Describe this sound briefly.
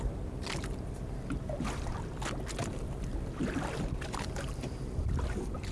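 Motorboat engine running steadily close by, with water slapping and splashing against the hull.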